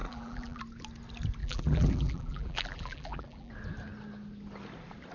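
Shallow river water splashing and trickling as a hand moves in it at the edge, with a louder splash about one and a half seconds in.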